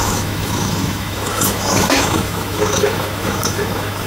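A domestic cat purring faintly, close to the microphone, with two faint clicks about one and a half and two seconds in.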